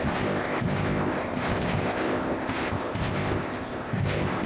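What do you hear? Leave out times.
Aerial firework shells bursting in a dense, unbroken barrage, many booms and sharp cracks overlapping.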